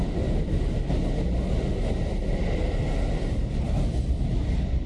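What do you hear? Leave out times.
Keikyu 1000-series electric train pulling out of the station and running past at close range, a steady loud rumble of wheels on rail.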